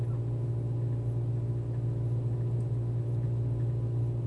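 Steady low background hum with a few fainter steady tones held above it, unchanging throughout.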